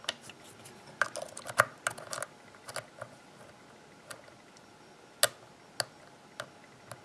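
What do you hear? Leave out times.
Small, sharp metallic clicks and taps at irregular intervals as a hook pick works the pin tumblers of a brass euro cylinder lock held under tension.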